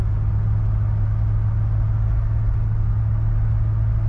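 A 1971 Ford F100 pickup's 460 big-block V8 running with a steady low drone while cruising, heard from inside the cab.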